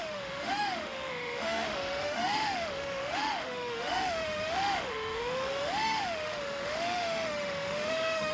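FPV quadcopter motors whining, their pitch rising and falling sharply about once a second as the throttle is punched and eased.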